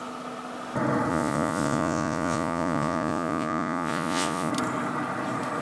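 Steady hum of a running Traeger pellet grill's fan, louder from about a second in. Near the middle, a few sharp clicks from the aluminium foil pan as the pork butt is set down into it.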